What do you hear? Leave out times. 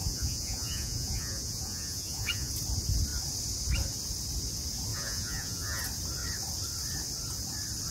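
Steady high-pitched insect drone.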